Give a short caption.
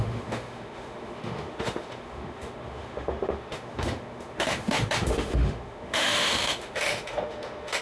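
Items being handled and moved about: scattered knocks and clicks.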